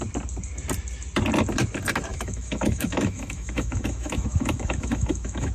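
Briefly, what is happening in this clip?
Hand ratcheting driver clicking in quick, uneven runs as it tightens the screws of a plastic dashboard panel.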